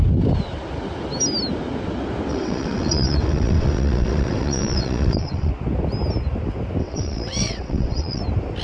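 Birds calling over wind buffeting the microphone: short high chirps about every second and a half, and two louder, fuller calls near the end. A heavy gust hits the microphone right at the start.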